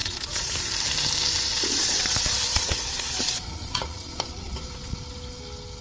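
Freshly added diced tomatoes and onions sizzling in hot oil in a metal pot, stirred with a slotted metal spoon. The loud sizzle cuts off abruptly about three and a half seconds in, leaving a fainter sizzle with a few light clicks.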